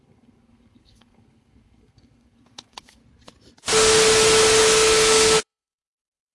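A burst of loud static-like hiss with a steady humming tone in it, starting and stopping abruptly and lasting about two seconds. Before it there is faint room tone with a few small clicks.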